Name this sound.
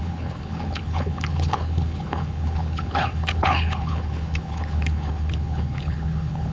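chewing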